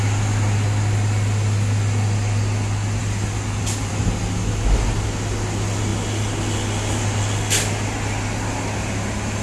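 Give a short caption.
A steady low hum under a constant hiss.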